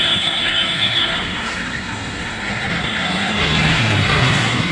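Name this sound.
background noise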